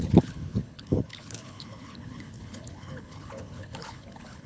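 Water lapping and trickling against a small wooden outrigger boat's hull, with a few dull knocks in about the first second.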